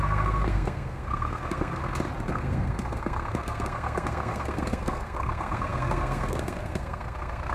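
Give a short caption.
GAZ-66 army truck's engine working hard as the truck churns through deep forest mud.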